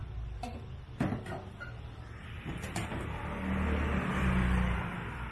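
A few knocks and clatters of containers, then liquid pouring into a container for about three seconds, swelling and then stopping near the end.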